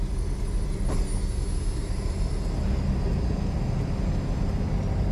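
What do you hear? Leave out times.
Freightliner FLD semi truck's diesel engine running steadily.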